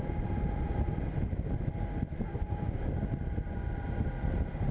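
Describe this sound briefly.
Motorcycle engine running at a steady cruising speed on the open road, with wind and road noise, picked up by a camera riding on the bike.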